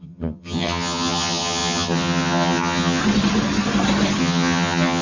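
Bathtub tap running into a filling tub: a steady rush of water that starts within the first second, with a low steady hum joining about two seconds in.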